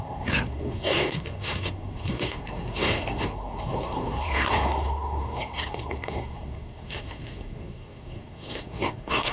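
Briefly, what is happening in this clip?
A large mixed slime being stretched, folded and poked by hand, giving irregular sharp clicks, pops and crackles.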